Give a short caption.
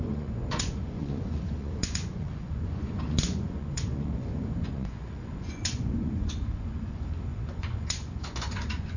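Sharp snapping clicks, about a dozen at irregular spacing: the 'tách tách' of summer insects at night. Under them run a low steady hum and light knocking from a sliding screen door being handled onto its track.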